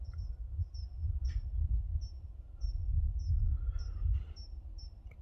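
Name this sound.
insect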